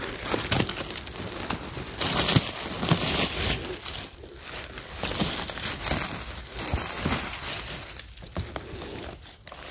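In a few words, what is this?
dry leaves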